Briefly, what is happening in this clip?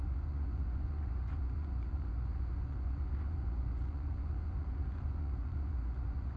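Steady low hum with a hiss over it, the constant background noise of a trail camera's recording, with a few faint clicks scattered through.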